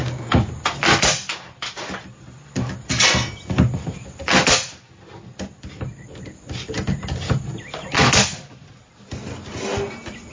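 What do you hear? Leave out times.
Pneumatic nail gun firing into plywood.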